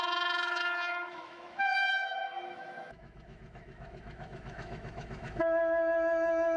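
Indian Railways locomotive air horn sounding a multi-tone blast, then a second short blast with different pitches about one and a half seconds in. Then comes the rhythmic clatter of train wheels over rail joints, and a loud steady tone starts abruptly about five and a half seconds in.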